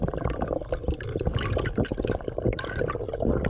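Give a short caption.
Underwater sound at a spearfisher's camera: water moving and gurgling around the housing.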